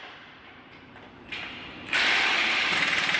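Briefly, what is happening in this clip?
Hand-held impact tool hammering rapidly in two bursts on a planter row unit.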